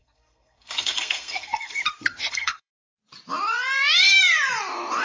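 A cat's long, loud meow that rises and falls in pitch and swells again near the end, a cat cry played back to call a pet cat. Before it come a couple of seconds of scuffling noise with a few short chirps.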